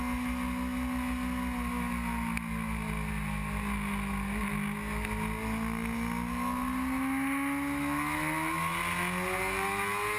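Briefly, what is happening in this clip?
2001 Honda CBR600 F4i's inline-four engine at high revs, with wind rushing past.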